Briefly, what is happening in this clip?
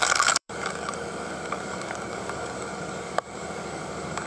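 A boat's engine runs steadily under a constant hiss of wind and rain.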